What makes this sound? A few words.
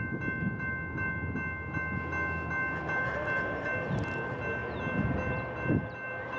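train horn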